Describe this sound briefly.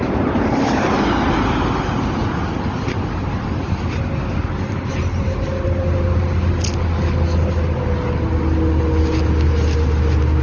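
Road traffic passing close by.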